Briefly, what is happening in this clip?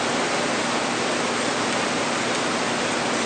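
Steady, even hiss of background noise with no distinct events: room tone and microphone hiss between speech.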